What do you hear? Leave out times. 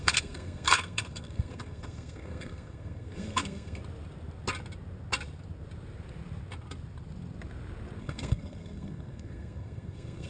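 Honda dirt bike's engine idling with a steady low rumble, over which come sharp clanks and scrapes, about nine in all, from the bike being handled.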